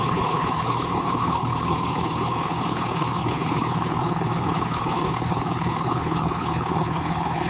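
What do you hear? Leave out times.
JCB 3DX backhoe loader's diesel engine running steadily as the front bucket pushes and lifts soil.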